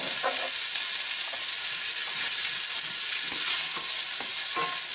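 Diced onion sizzling in hot oil and rendered ham fat in a stainless steel sauté pan, with a steady hiss. A wooden spatula stirs through the onion, scraping lightly against the pan.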